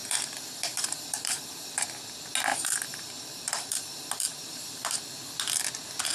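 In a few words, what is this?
pot of bolts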